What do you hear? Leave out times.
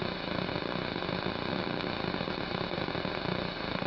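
Analogue TV static: the steady crackling hiss of a television tuned to no signal.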